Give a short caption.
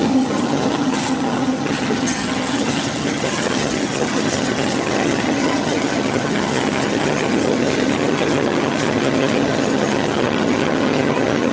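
Freight train of tank cars rolling past close by: a steady loud rumble of wheels on rail with clickety-clack of wheels over rail joints.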